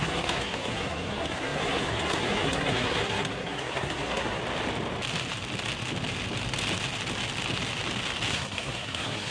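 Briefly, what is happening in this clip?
Steady rain falling on wet ground, a dense hiss with a low rumble underneath. It changes abruptly in character several times.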